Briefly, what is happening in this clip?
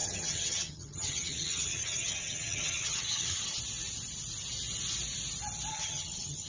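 Steady outdoor background noise: a constant high hiss over a low rumble.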